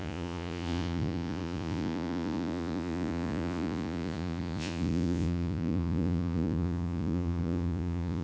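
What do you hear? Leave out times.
Road traffic: motor vehicle engines running and passing close by, heard as a steady low rumble.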